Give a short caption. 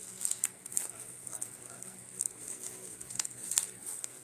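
Plastic bubble wrap crinkling and rustling as it is cut with scissors and pulled off a small package by hand, with irregular sharp crackles.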